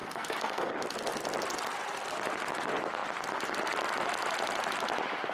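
Paintball guns firing in rapid strings of pops, many shots a second, from several players at once.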